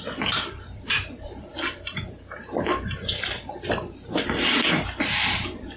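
Mouth noises of eating quail eggs and their liquid straight off a plate: short wet smacks and clicks of chewing and slurping, with a longer slurp about four and a half seconds in.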